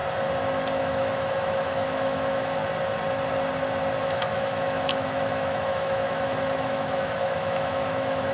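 Steady electrical hum with a high hiss, starting and stopping abruptly, with a few faint clicks, the sharpest about four and a half seconds in.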